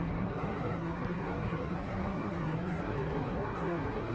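Steady road and wind noise inside a car's cabin at highway speed, with a low, even hum running under it.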